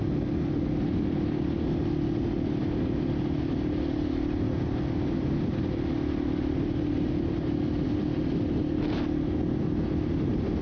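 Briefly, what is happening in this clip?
Yamaha TW200's single-cylinder four-stroke engine running at a steady speed while the bike rides a dirt trail, heard from on board, with a few short clicks.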